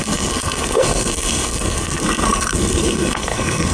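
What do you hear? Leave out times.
Bacon, mushrooms and eggs sizzling in a frying pan on a gas camping stove, with a few sharp clicks as an egg shell is cracked against a knife over the pan.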